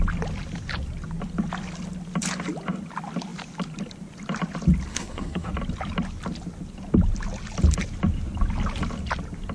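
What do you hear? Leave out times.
Kayak paddle strokes from a double-bladed paddle: the blades dip and pull through the water in a regular rhythm, with splashes and drips from the raised blade.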